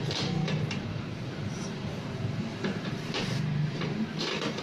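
Aluminium pressure cooker lid being twisted loose and worked open, metal knocking and scraping against the pot in a few sharp clunks: one just after the start, a pair around three seconds in, and another near the end.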